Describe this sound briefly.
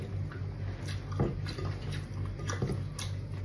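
Close-up mouth sounds of a person eating squid adobo and greens with rice by hand: chewing, with scattered soft wet clicks and smacks. A steady low hum runs underneath.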